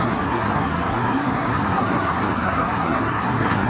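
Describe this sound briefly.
London Green Line coach's engine running steadily, heard from inside the passenger cabin, with an even drone that does not change.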